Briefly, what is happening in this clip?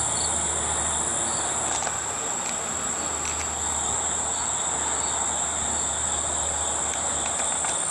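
Insects in summer weeds making a steady, faint, high-pitched drone that does not let up, over a faint low hum.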